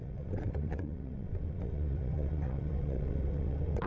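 A single shot from an upgraded Tokyo Marui VSR-10 spring-powered airsoft sniper rifle, a sharp crack about three and a half seconds in, over a steady low rumble. A few lighter clicks come about half a second in.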